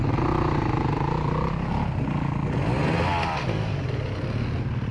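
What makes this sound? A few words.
dirt bike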